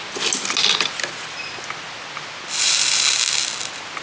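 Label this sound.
soldering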